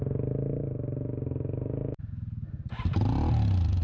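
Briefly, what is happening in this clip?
Husqvarna TE250 two-stroke dirt bike engine running on the trail, its revs rising and falling with the throttle.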